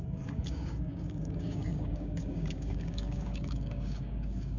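A person chewing a mouthful of food close to the microphone: small irregular wet clicks over a steady low rumble inside a car cabin.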